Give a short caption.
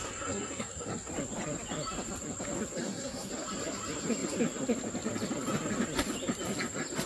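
A flock of domestic ducks quacking and chattering continuously, many short overlapping calls.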